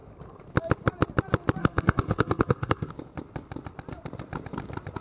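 Paintball marker firing a rapid string of shots, several a second, starting about a second in and thinning out in the second half.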